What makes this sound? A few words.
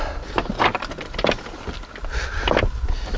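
breathing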